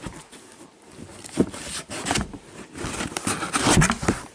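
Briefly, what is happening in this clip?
A husky chewing and tearing at a cardboard box.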